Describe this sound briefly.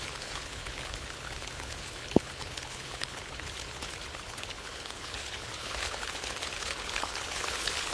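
Light rain pattering on leafy garden plants.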